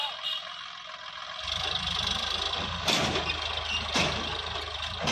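Sonalika DI 750 RX tractor's diesel engine picking up under load about two seconds in and running steadily, with three sharp knocks about a second apart.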